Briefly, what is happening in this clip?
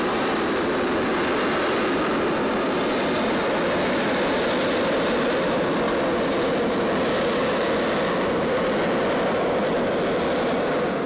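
AV-8B Harrier II's Pegasus turbofan jet engine running loud and steady as the jet hovers and flies off.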